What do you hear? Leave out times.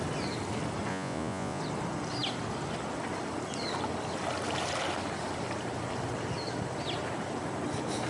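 Small waves washing onto a sandy beach.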